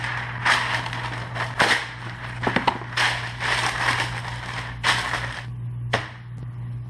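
Sheet of parchment paper crinkling and rustling as it is pulled from its box and smoothed over a metal baking sheet, in several bursts with a few sharp crackles over about five and a half seconds. A single sharp knock about six seconds in.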